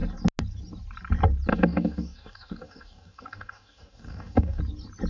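Footsteps on a wooden boardwalk: irregular thuds and knocks of boots on planks as a hiker walks along.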